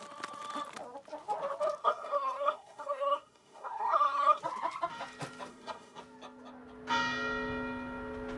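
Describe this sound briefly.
Hens clucking and a rooster crowing.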